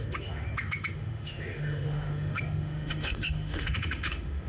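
White-eared bulbul giving short, sharp chirps, with a quick run of repeated notes about three and a half seconds in, over a steady low hum.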